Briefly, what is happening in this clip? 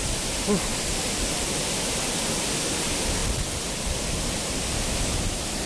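Waterfall: a steady, even rush of falling water, with wind gusting on the phone's microphone underneath.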